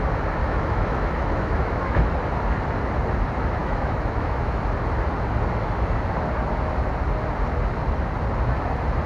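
Steady outdoor ambience of a busy city plaza: a low rumble of traffic under the hiss of a crowd, with one brief knock about two seconds in.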